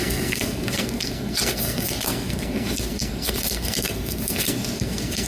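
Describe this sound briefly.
Baseball cards being handled and sorted by hand on a table: a string of small clicks and flicks, with a few louder paper-like swishes.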